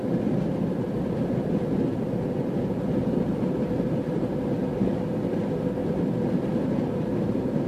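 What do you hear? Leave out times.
Steady road noise of a car cruising at constant speed, heard from inside the cabin: tyre and engine drone with a faint steady hum.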